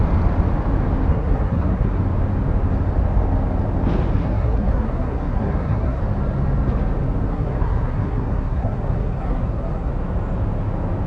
berlin: kiehlufer - A100 - bauabschnitt 16 / federal motorway 100 - construction section 16: treatment company to manage secondary raw materials
excavator with clamshell attachment sorting scrap
the motorway will pass the east side of this territory
the federal motorway 100 connects now the districts berlin mitte, charlottenburg-wilmersdorf, tempelhof-schöneberg and neukölln. the new section 16 shall link interchange neukölln with treptow and later with friedrichshain (section 17). the widening began in 2013 (originally planned for 2011) and shall be finished in 2017.
sonic exploration of areas affected by the planned federal motorway a100, berlin.
february 2014
Berlin, Germany, 18 February 2014, ~14:00